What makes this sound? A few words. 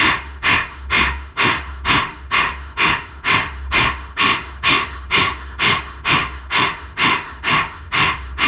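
breathing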